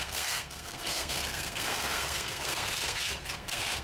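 Paper crinkling and tearing in irregular bursts as a wrapped present is unwrapped.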